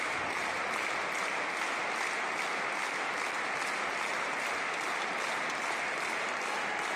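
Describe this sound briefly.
A large crowd of more than two thousand spectators applauding steadily and loudly in a sports hall.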